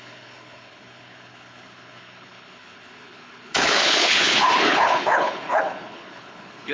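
A single shot from a Savage Model 10 bolt-action .223 Remington rifle about halfway through, with a dog barking several times right after it.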